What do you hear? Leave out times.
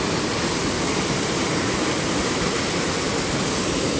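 Small waterfall pouring over rocks into a pool: a steady rush of falling water.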